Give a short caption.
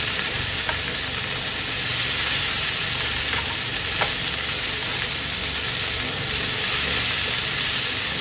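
Sliced onions sizzling in oil in a non-stick frying pan, stirred and scraped with a spatula, over a low steady hum.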